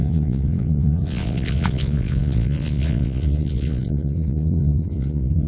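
Outdoor ambience: a steady low rumble with a steady high insect drone over it, and a few faint ticks about one and a half seconds in.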